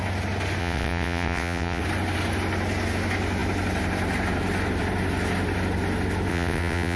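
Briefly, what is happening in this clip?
Groundnut thresher running while vines are fed in: a steady mechanical drone with a strong low hum.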